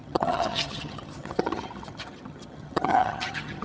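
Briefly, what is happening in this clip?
Tennis ball bounced a few times on a hard court by the server before her serve, each bounce a sharp knock, with brief voices from the crowd.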